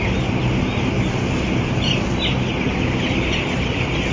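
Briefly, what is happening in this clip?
A huge flock of broiler chicks peeping all at once, a dense unbroken chorus of high chirps over a steady low hum.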